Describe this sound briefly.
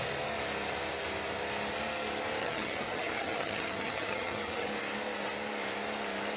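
Pulling tractor's engine running hard and loud under load as it drags a weight-transfer sled down the track, its pitch wavering slightly as the load changes.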